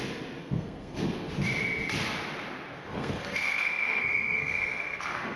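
Ice hockey rink noise with low thuds. A referee's whistle sounds twice, first briefly and then in one longer steady blast.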